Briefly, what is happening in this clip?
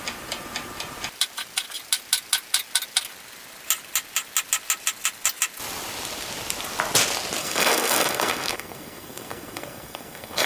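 Close-up handling noises.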